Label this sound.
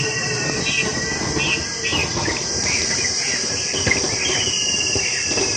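insects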